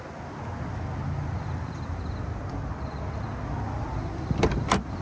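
A car door's handle and latch clicking twice in quick succession near the end as the BMW E30 coupe's driver door is opened. Under it is a steady low outdoor rumble.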